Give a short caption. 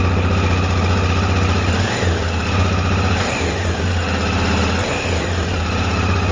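Honda XL600R's single-cylinder four-stroke engine idling.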